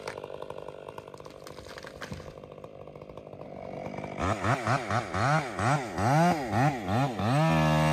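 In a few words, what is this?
chainsaw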